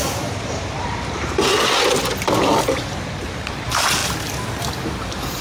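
Water splashing and sloshing: a few soft splashes, the biggest about two seconds in and a shorter one near four seconds, over a faint steady hiss.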